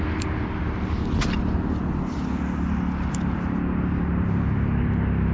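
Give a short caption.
A steady low mechanical hum with a few level pitched tones.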